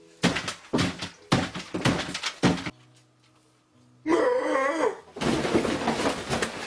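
Loud banging and crashing as a table set with plates and bottles is knocked over: several sharp hits, then a drawn-out wavering yell about halfway through, then a long crash and clatter that dies away near the end.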